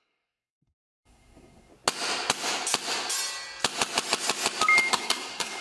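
Tokyo Marui S&W M&P9 gas blowback airsoft pistol firing a rapid string of shots, each a sharp clack of the slide cycling. There are about a dozen shots in two quick runs with a brief pause between them.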